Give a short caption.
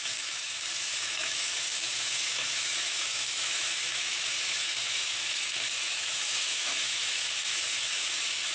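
Zucchini, carrot and onion sizzling as they sauté in oil in an enamelled pan.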